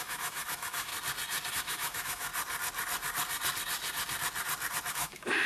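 Tiny wire brush scrubbed quickly back and forth over the teeth of an adjustable wrench's sliding jaw, scratching out dirt at about seven strokes a second. The brushing stops about five seconds in, followed by a brief louder noise.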